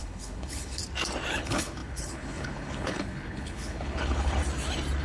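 Small electric RC crawler truck's motor and gearbox whirring at low speed as it climbs a kerb, getting a little louder about three and a half seconds in, with a few sharp clicks and knocks from the tyres and chassis.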